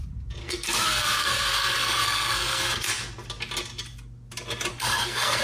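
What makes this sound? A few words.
power ratchet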